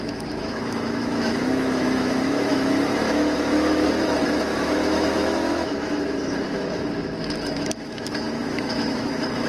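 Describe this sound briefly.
Dirt late model race car's V8 engine heard from inside the cockpit at full racing speed.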